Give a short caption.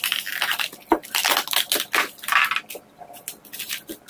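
Clear plastic mould strip being peeled and torn away from the side of a cured epoxy resin casting: several crinkling, tearing pulls, with a few sharp clicks between them.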